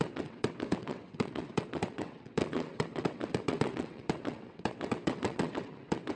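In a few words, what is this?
fireworks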